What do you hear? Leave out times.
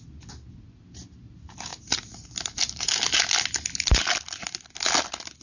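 Foil wrapper of a 2020 Elite football card pack being torn open by hand.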